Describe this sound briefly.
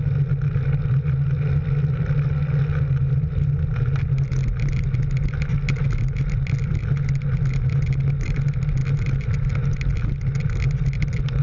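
Steady drone of a vehicle engine running at an even cruising speed, with road and wind noise.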